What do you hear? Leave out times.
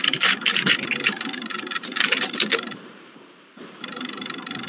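Computer keyboard and mouse clicks over a video-call microphone.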